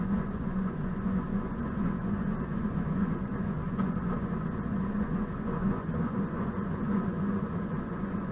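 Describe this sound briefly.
Class 742 diesel-electric locomotive under way, its ČKD six-cylinder diesel engine running steadily, heard muffled from outside on the hood walkway.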